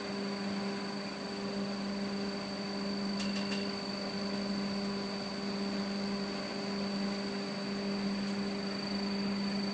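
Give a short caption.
Hammer mill and its electric drive motor running steadily while crushing tree bark into sawdust-like powder.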